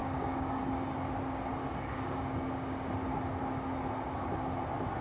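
Running noise of a JR East E233-3000 series electric train, heard from on board while moving: a steady rolling rumble with a steady hum that cuts off near the end.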